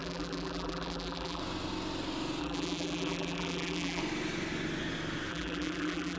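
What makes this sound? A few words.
tractor engine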